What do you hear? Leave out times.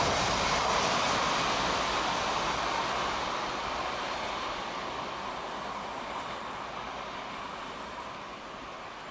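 A train passing by.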